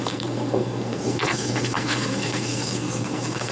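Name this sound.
plastic packet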